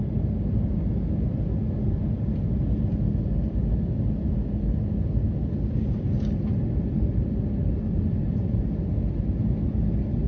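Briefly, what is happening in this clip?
Cabin noise of a jet airliner climbing after take-off, heard from inside the cabin: a loud, steady rumble of engines and airflow, heavy in the low end, with a faint steady high whine.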